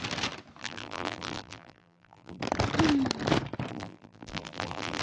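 Brown paper shopping bag rustling and crinkling as groceries are handled inside it, in two stretches with a short pause about two seconds in.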